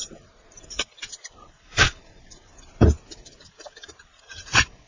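Handling noises on a tabletop. A sharp click comes about two seconds in, a duller thump a second later, and another sharp click near the end, with a few faint ticks between them.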